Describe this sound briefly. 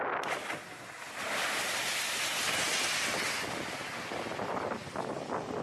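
Sea water rushing and churning where a free-fall lifeboat has plunged into the sea, mixed with heavy wind buffeting the microphone.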